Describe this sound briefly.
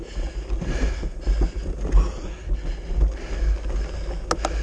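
Mountain bike rolling over a loose stone track: tyres crunching on gravel and the bike rattling with many small irregular clicks, over a constant low rumble of wind and vibration on the handlebar-mounted camera's microphone.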